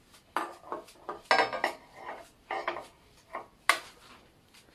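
Metallic clinks and clatter from a dosa tawa on a gas burner being handled while the flame is lit, about six short strikes with a sharp click near four seconds in.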